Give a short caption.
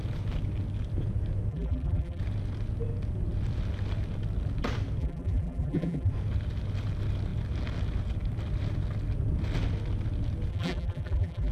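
Plastic packaging crinkling and rustling as a parts package is unwrapped by hand.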